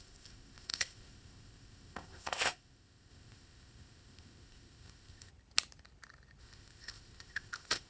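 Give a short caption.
Scattered small clicks and taps of plastic lipstick tubes being handled.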